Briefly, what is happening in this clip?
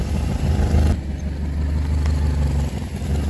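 A car's engine running at low revs while its tyre creeps over objects on asphalt, with crackling, crunching and a few sharp cracks as they are crushed.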